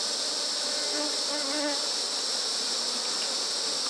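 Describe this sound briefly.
Honeybees buzzing steadily around an open hive.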